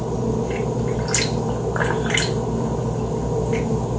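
A person gulping a drink from a can, a handful of soft wet swallowing sounds over a steady low electrical hum.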